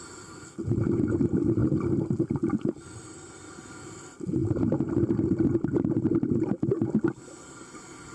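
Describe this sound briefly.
Scuba diver breathing through a regulator underwater.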